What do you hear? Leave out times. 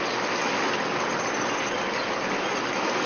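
Steady outdoor insect chorus, an even high chirring hiss, with a few faint short chirps above it.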